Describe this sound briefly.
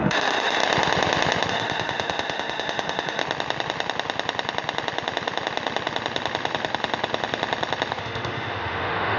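Gunfire from AH-1Z Viper attack helicopters over a target range.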